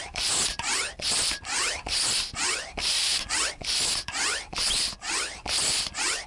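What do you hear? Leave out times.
Bicycle pump worked in quick, even strokes, each stroke a short hiss of air.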